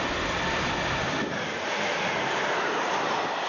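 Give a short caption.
Freight train of tank wagons passing close by. Its wheels make a loud, continuous rumbling rush on the rails.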